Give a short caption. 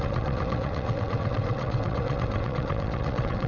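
Brother PQ1500SL straight-stitch sewing machine running at speed, free-motion quilting through a quilt sandwich, its needle strokes a fast even rattle.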